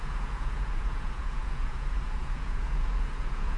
Driving along the IDR, Reading, UK - Driving along the IDR and passing under the really noisy bridge
This is the sound of driving around the Internal Distribution Road in Reading. I know traffic sounds are generally frowned upon, but since they are such a regular feature of daily life I often wonder what can be gained by analysing and documenting them? At 01:25 you hear a specially echoey resonance; this is the sound I think of passing underneath the railway bridge. It's thrillingly loud under there and as a pedestrian of the city, the only way I can deal with it is to reframe it as a permanent noise installation created by some Futurist machine enthusiast. In fact re-imagining it as this means I enjoy the sudden burst of noise when I pass beneath it, because it is a reminder that with imagination I can change how I feel about any sound.
21 March 2014